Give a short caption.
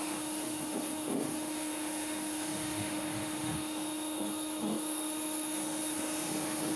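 Small electric pressure washer running with a steady motor hum while spraying water.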